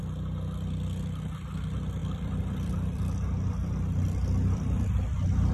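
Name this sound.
engine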